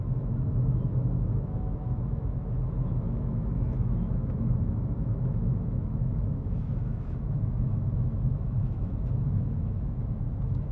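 Steady low rumble of road and engine noise inside a Honda Civic's cabin while it drives along a highway.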